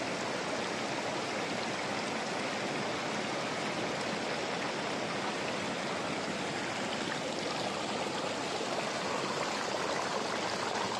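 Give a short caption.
Steady rushing hiss, like running water.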